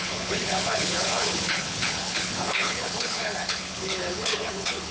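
Steel spatulas knocking and scraping on a flat iron griddle as egg kothu parotta is chopped and mixed, with irregular metallic clinks about two or three times a second over a steady sizzle of frying.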